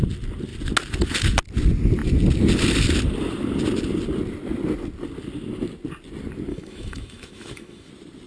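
Snowboard sliding through deep powder snow: a steady low rush that fades over the second half, with two sharp knocks about one and one and a half seconds in.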